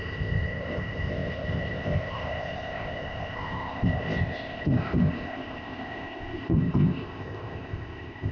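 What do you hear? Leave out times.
Metro-North M7 electric multiple-unit train pulling away. It has a high steady whine from its traction drive and a lower tone that slowly rises as it gains speed.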